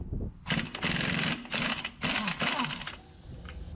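A 3/4-inch-drive impact wrench with an inch-and-a-half socket hammers on a large bolt of heavy equipment. It comes in three rapid rattling bursts, starting about a second in and stopping just after three seconds.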